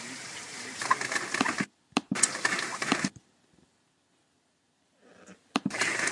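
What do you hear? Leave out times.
Indistinct voices with clicks and rustling, and chickens' calls.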